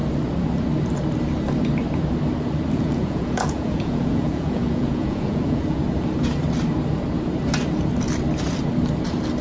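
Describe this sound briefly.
Close-up chewing of a mouthful of steak and rice.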